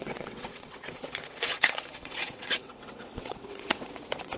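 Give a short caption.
Wiring and its plastic conduit being handled and pushed into place in an engine bay: irregular rustling and light clicks.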